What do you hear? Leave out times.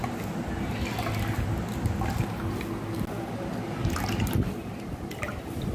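Coconut milk trickling and dripping from a cloth strainer into a glass bowl as wet ground coconut is squeezed by hand, with small wet squishes.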